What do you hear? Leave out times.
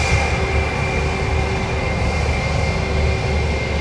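Spirit Airlines Airbus A321's twin jet engines running at taxi power as it lines up for takeoff.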